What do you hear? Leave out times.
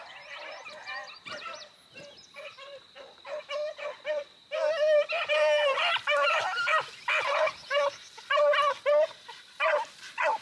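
A pack of beagles baying as they run a rabbit's track.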